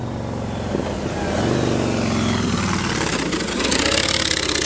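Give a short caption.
2009 Yamaha Star Raider's air-cooled V-twin through a Cobra Speedster Swept exhaust with wrapped baffles, accelerating up through the gears with the pitch climbing and dropping at each shift.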